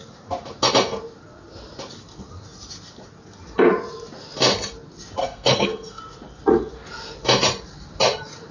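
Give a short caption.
Gloved hands squeezing and kneading crumbly rice-flour and whole-wheat dough in a glass bowl: irregular squishes and knocks against the bowl, about a dozen in all.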